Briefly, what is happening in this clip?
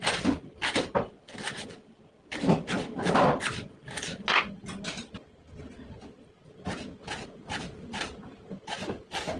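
Knife slicing an onion on a wooden cutting board.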